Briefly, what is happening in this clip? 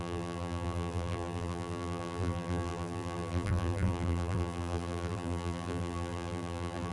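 Tobu 8000-series electric train running, heard from inside the driver's cab.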